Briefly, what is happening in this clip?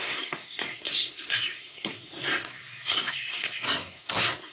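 Steel ladle and spatula clanking and scraping against an iron tawa in quick, irregular knocks as boiled potatoes and peas are mashed and stirred into the bhaji masala.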